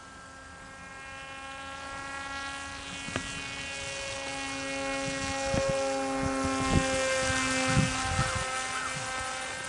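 Radio-controlled VersaWing flying wing's motor and propeller droning at a steady pitch, growing louder as it passes overhead and then fading as it flies off. A few low thumps sound during the pass.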